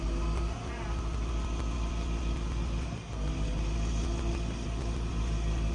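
Heavy diesel engine running steadily at a constant speed, with a brief dip in level about halfway through.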